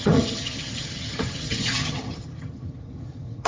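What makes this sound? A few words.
water tap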